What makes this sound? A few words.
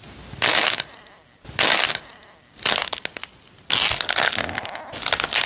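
clay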